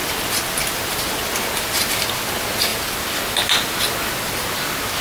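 Small laser-cut birch plywood pieces clicking and tapping as they are handled and pushed together into their slots: a few faint, scattered clicks, the loudest about two-thirds of the way through.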